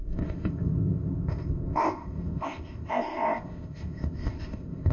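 Infant babbling: three short pitched vocal sounds starting about two seconds in, with a few sharp knocks near the end, over a steady low hum.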